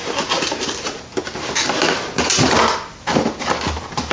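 Cardboard packaging being handled: a white cardboard insert tray scraping and rustling as it is slid and pressed into a motherboard box, loudest about two and a half seconds in.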